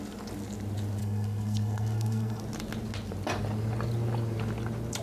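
Chewing a crispy air-fried chicken wing coated with baking powder: scattered sharp crunches and soft squishes of the skin and meat, the loudest crunch about three seconds in.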